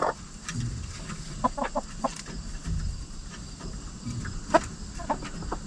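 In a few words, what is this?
chicken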